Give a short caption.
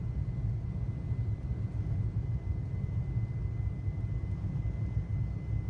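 Embraer 175 regional jet heard from inside the cabin over the wing, its two GE CF34 turbofans at takeoff thrust through the takeoff roll and liftoff. A heavy, steady low rumble with a thin high whine held over it.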